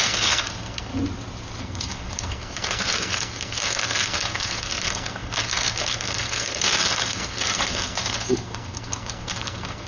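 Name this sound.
food wrapper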